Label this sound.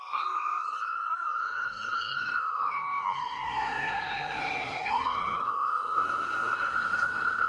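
siren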